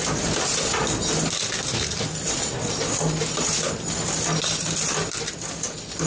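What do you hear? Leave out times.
Metal shavings and scrap clattering and jingling as they are lifted with a long-handled tool and tipped into a metal-lined bucket, in repeated irregular rattles.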